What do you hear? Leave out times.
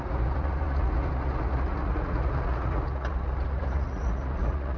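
Ursus C-385 tractor's four-cylinder diesel engine running, heard from inside the cab.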